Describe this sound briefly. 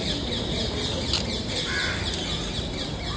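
Birds chirping outdoors.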